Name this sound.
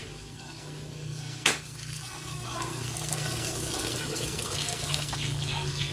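coconut cracking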